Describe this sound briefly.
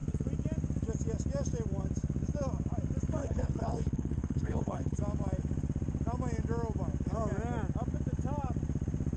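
Dirt bike engines.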